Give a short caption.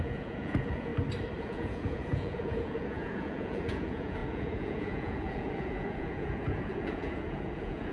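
A Kawasaki R160B subway car running at speed, heard from inside: continuous wheel and rail noise with clickety-clack over the rail joints and a faint steady high tone.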